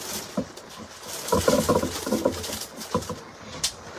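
Light rustling, scratching and small clicks of craft supplies being handled and moved about on a work table, busiest in the middle, with a sharper click near the end.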